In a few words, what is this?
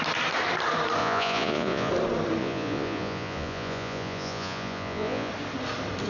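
audience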